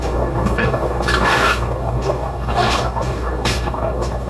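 A metal bench scraper tapping and scraping as diced onion is knocked off it into a funnel on a glass jar: a few soft clicks spread over several seconds, the clearest about one and a half seconds in, over a faint low hum.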